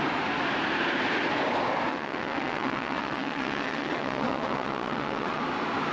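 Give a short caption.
Road traffic on a two-lane street.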